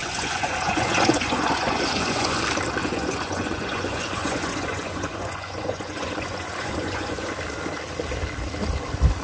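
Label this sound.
water pouring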